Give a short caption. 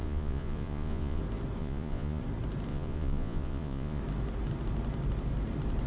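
Steady road noise and low engine hum of a car driving at an even speed, heard from inside the cabin.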